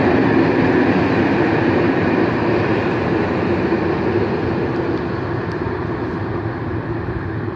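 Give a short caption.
Passenger train's coaches rolling past on the rails, a steady rumble that slowly fades as the train draws away.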